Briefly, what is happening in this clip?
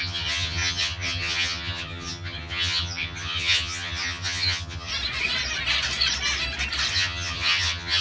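Zebra finches chirping and calling without a break, many birds at once in a dense chatter, over a low steady hum.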